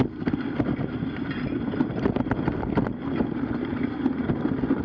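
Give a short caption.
Bicycle's knobby tyre rolling over ice, packed snow and slush, a steady rumbling hiss with wind on the microphone and scattered sharp clicks and crunches.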